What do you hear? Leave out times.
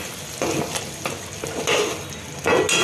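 Slotted metal spoon stirring and knocking against a metal kadhai, turning fried mathri through thick sugar syrup.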